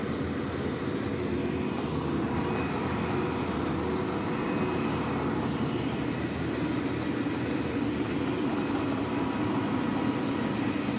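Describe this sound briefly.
Heavy road-work machinery running steadily, a loud diesel din.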